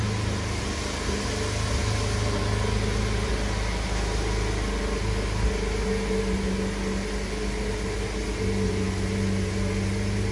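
Steady low mechanical hum with a few held tones that shift slightly partway through, like a motor or engine running.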